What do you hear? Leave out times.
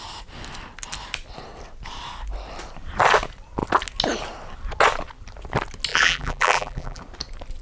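Close-miked eating by hand: chewing and wet smacks at the lips over mouthfuls of fufu with slimy okra soup and mackerel, in irregular sharp clicks.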